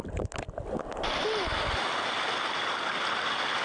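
Muffled underwater bubbling and rumble just after a jump into a rock pool, heard with the microphone under water; about a second in it gives way to the steady rush of water pouring over rocks as the microphone comes up.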